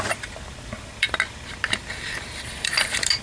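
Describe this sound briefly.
Light metallic clicks and clinks of a Ballester Molina .45 pistol's steel parts as the slide is fitted back onto the frame during reassembly. The clicks come one at a time.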